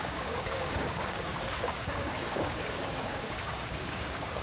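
Outdoor swimming pool ambience: a steady hiss of water, with faint distant voices and a few brief knocks, the loudest about two and a half seconds in.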